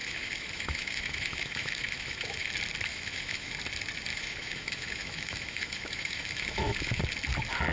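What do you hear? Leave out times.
Underwater ambience through a diving camera's housing: a steady hiss with many faint scattered clicks. Just past the two-thirds mark come a few louder muffled knocks and rustles.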